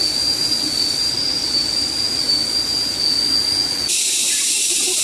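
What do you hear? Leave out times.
Insects singing.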